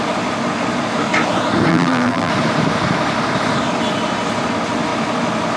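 Fire engine's diesel engine idling steadily in the station bay. A short falling voice-like sound comes about two seconds in.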